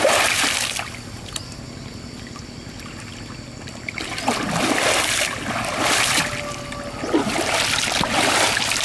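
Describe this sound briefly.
Pond water splashing in several loud bursts as a wading person slaps and sweeps the surface with her arms.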